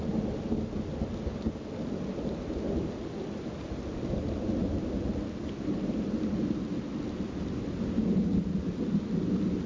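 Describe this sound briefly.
Thunder rumbling long and low, rolling on continuously and swelling and easing several times.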